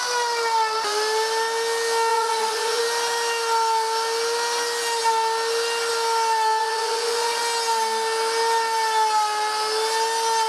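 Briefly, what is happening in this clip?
Hand plunge router running at full speed with a steady high whine while cutting a mortise in a wooden batten, its pitch wavering slightly as the bit bites.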